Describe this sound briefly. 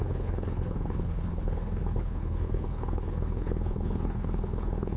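Cessna 172's piston engine and propeller running steadily at low taxi power, heard inside the cockpit as a constant low drone. The engine note shifts slightly late on.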